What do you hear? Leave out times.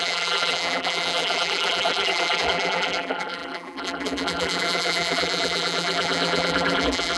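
A turning gouge cutting a spinning resin-and-burl hybrid blank on a wood lathe, making a steady hissing, scraping cut.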